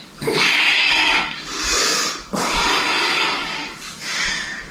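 A woman breathing hard under exertion, close to a clip-on microphone: about four noisy breaths in a row, the first the loudest.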